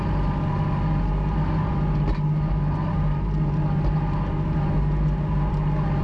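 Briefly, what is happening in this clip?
Kubota L2501 tractor's three-cylinder diesel engine running steadily under load while pulling a disc harrow through overgrown ground.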